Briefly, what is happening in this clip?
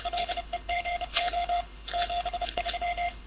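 Morse code sent by a K3NG Arduino keyer emulating a WinKeyer, heard as a single-pitch sidetone beeping out dots and dashes as text is typed into the logging program.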